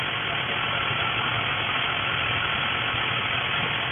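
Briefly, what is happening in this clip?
Dental cleaning equipment running steadily in the patient's mouth: an even mechanical hum with hiss that does not change.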